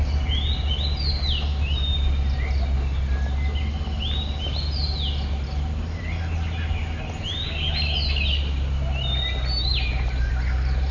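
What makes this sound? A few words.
bird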